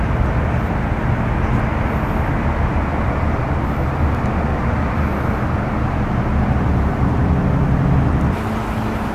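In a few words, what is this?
road traffic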